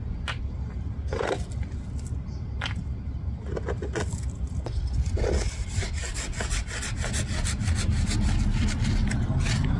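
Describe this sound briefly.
Small rocks and crushed stone being pulled and scraped out from under an air-conditioner condenser pad, by hand and with a flat metal tool. Scattered clicks and knocks of stones against each other, with gritty scraping of gravel, over a low steady rumble.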